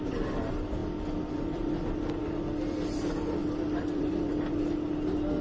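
New York City Subway 7 train car running at speed, heard from inside the car: a steady rumble of wheels on rail with a constant hum.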